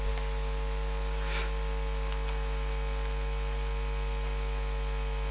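Steady electrical mains hum with a stack of fixed overtones, and a faint brief noise about one and a half seconds in.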